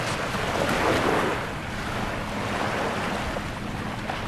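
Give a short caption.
Shoreline sound of small waves washing and wind.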